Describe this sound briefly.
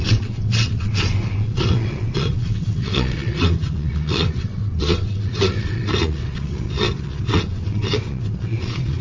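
Mower blade bolt being turned by hand into the deck spindle: irregular light metal clicks and scraping as the bolt, washer and blade shift against each other, over a low steady hum.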